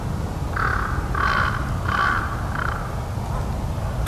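A crow cawing four times in quick succession, harsh calls roughly two-thirds of a second apart.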